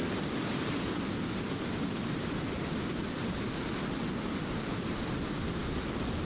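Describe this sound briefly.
Steady rush of white water pouring over a low river weir, with wind buffeting the microphone.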